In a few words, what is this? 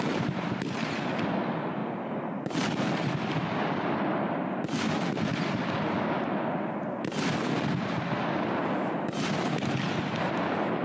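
fireworks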